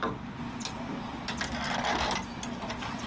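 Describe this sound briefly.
Hand screwdriver driving screws into a fingerprint keypad deadbolt lock on a door: irregular small metallic clicks and scrapes over a steady low hum.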